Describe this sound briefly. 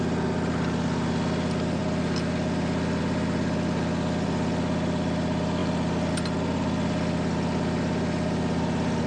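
Wood-Mizer LT15 portable sawmill's gas engine running with the band blade sawing through a black locust log, a dense hiss over the engine.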